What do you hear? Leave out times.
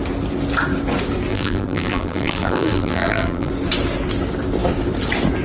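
Close-up eating sounds of dal and rice.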